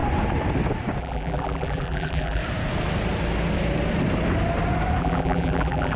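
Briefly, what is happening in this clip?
Sodi 270cc four-stroke rental kart engine heard onboard, its note climbing as it accelerates and dropping as it comes off the throttle, over and over through a lap.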